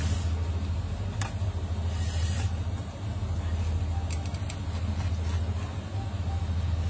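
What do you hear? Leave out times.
Steady low machinery hum, with a few sharp knocks on the plastic cutting board as a fish is filleted with a heavy knife.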